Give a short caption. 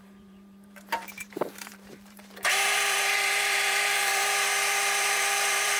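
Metal lathe cutting a spinning workpiece held in a three-jaw chuck.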